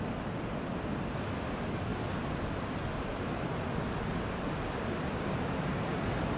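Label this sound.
ocean surf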